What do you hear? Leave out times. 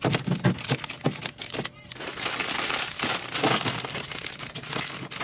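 Plastic snack packaging crinkling and rustling as items are handled and packed into a fridge, broken by many short clicks and knocks of bottles, cans, cartons and plastic shelf parts being set down and moved.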